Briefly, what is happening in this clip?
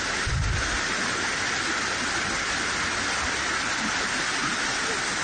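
Shallow rocky stream rushing over stones in small rapids: a steady, even rush of water.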